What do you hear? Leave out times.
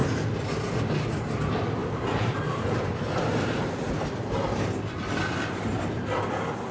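Double-stack intermodal container well cars rolling past: a steady rumble of steel wheels on rail with a continuous clickety-clack.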